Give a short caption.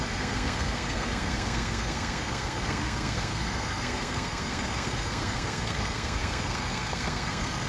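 Small garden rock waterfall splashing steadily into a shallow pond.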